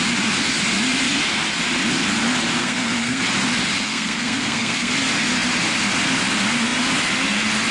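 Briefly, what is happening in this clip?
Several motocross bike engines racing together at high revs, their pitches rising and falling as riders open and close the throttle.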